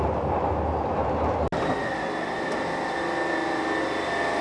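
Glasgow Subway train running, a steady low rumble. About two seconds in the sound cuts to a steady whine of several held tones.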